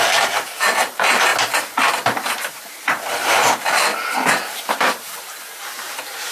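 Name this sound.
scraping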